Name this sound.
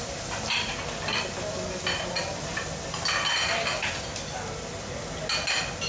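cutlery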